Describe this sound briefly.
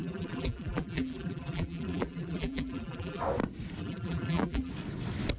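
A fireworks display.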